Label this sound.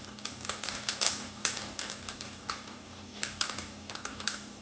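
clicks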